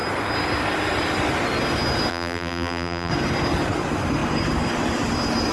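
Kato 100-ton truck crane's diesel engine running steadily with a low drone, a faint high whine over it.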